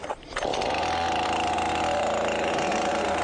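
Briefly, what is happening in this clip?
Husqvarna 440 two-stroke chainsaw being started: a few sharp knocks.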